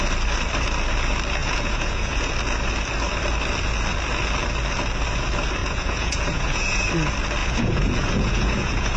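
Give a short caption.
Heavy rain on a car's roof and windshield, heard from inside the cabin as a steady hiss.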